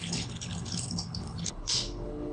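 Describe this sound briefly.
Tap water running into a stainless steel sink as hands scrub potatoes under the stream, with splashes.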